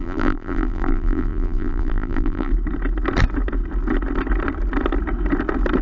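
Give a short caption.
Mountain bike riding fast over a rutted dirt track, picked up by a camera mounted on the bike or helmet: steady wind rush on the microphone and tyres rolling on dirt, with a few sharp knocks and rattles from bumps.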